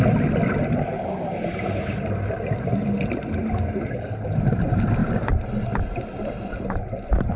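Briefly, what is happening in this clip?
Scuba diver breathing through a regulator underwater.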